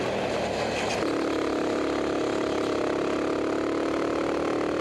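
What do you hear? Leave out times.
Racing kart's engine at speed, its pitch climbing slowly along the straights and falling away a few times as it slows for corners, with short bursts of hissing noise at those moments.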